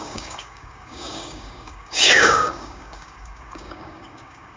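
A person's single heavy, breathy sigh about two seconds in, with faint scattered small clicks and rustles after it.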